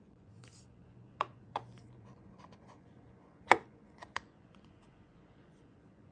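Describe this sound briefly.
Earbud packaging being opened: cardboard and plastic wrap rustling and tearing in two stretches, with scattered clicks and taps as the box and the plastic charging case are handled.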